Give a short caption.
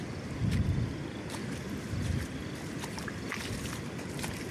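Shallow floodwater running down a gravel road in rivulets, a steady trickling wash, with scattered crunching steps on the wet gravel.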